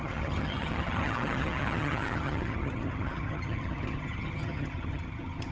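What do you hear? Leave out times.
2013 Daikin RYP50CBV packaged air-conditioner outdoor unit running steadily: a rushing noise over a low hum.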